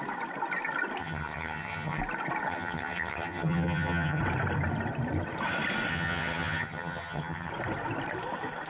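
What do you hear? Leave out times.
Scuba breathing through a regulator underwater.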